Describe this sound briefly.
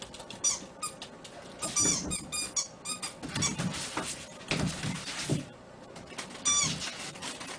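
Maltese puppies giving short high-pitched squeaks and yips in quick clusters, with scuffling and bumping between them.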